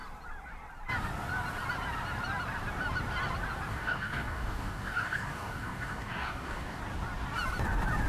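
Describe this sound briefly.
Large flocks of migrating snow geese and other geese calling together in a dense, overlapping chorus of honks.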